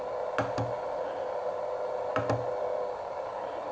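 Steady hiss of band noise from a homemade CW transceiver's receiver, with two sharp clicks, about half a second in and again near two and a half seconds, as its tuning knob is worked.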